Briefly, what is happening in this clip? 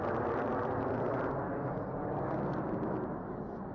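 Jet engines of a low formation of military jets passing overhead.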